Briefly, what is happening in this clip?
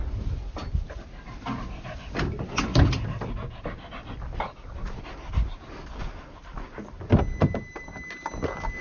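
Hunting hound panting hard, winded from running deer on a dog drive.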